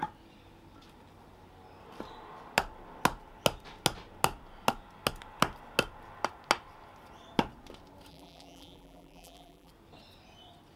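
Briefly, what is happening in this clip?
Hatchet chopping and splitting green plum wood on a chopping block.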